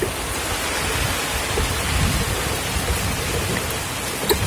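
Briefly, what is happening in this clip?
Steady rain falling on the reservoir's surface.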